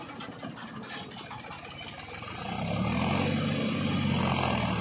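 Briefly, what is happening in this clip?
Mahindra 275 DI three-cylinder diesel tractor engine running hard while hauling a loaded trolley.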